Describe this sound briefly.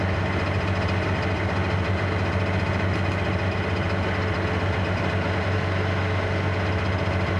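Type 87 self-propelled anti-aircraft gun's engine running steadily at idle with a low hum.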